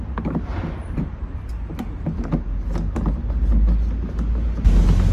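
Scattered light clicks and taps of hands and a tool working on the plastic housing of a cordless lawnmower while its screws are removed, over a steady low rumble that swells a little near the end.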